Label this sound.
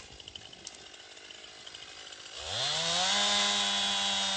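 chainsaw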